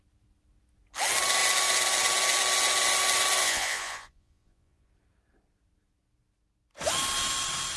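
Bosch cordless battery screwdriver motor whirring as it backs out the case screws: one run of about three seconds that winds down in pitch, then a shorter run of about a second that stops suddenly.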